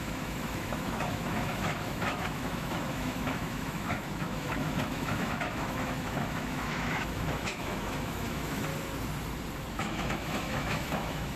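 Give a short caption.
Hydraulic excavators' diesel engines running steadily, with irregular clanks and scrapes of steel buckets working a pile of rock and wet clay.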